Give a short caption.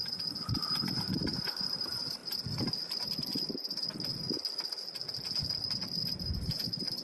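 Steady, high-pitched chirring of insects, with low gusts of wind buffeting the microphone.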